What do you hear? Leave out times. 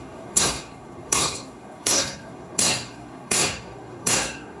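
Hand hammer striking a red-hot steel claymore blade on an anvil, drawing it out for length.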